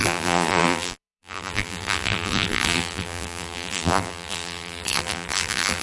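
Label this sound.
remote control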